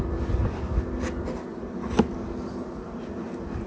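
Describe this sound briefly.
Metal hive tool scraping wax and propolis off the wooden top bars of beehive frames: a faint dry rasping with a few light clicks.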